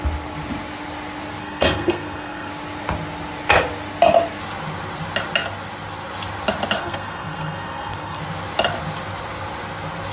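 Hard plastic knocks as a blender cup and its parts are set down on a stone countertop, the loudest about one and a half and three and a half seconds in. Lighter ticks follow as cut pieces of garlic drop into the empty plastic blender cup.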